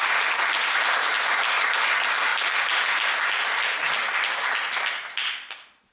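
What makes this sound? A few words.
applause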